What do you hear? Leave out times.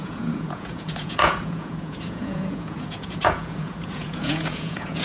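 Metal petal cutter pressed down through rolled sugar paste onto a hard plastic board.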